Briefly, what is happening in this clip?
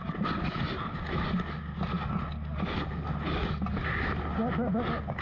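Muffled rubbing and rumble from a chest-mounted action camera covered by padded armour, with a few sharp knocks and indistinct voices in the background.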